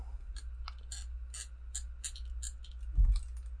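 Irregular light clicks and crunches from the plastic and die-cast armour joints of a sixth-scale Iron Man Mark V figure being worked by hand at its stiff ankle joint, with one dull thump about three seconds in.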